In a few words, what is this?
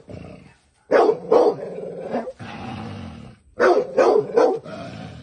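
dog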